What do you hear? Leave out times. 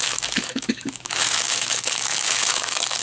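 Clear plastic wrap crinkling and rustling as hands unwrap a shrink-wrapped bundle of diamond painting drill bags, near-continuous with a few brief pauses.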